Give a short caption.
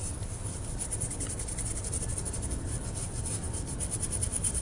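Toothbrush bristles scrubbing a steel knife blade with baking soda paste in fast back-and-forth strokes, a continuous scratchy rasp, working the rust off the blade.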